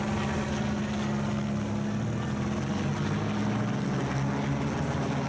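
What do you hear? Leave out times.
A helicopter running overhead, a steady rotor and engine drone, mixed with race traffic of motorbikes and team cars passing.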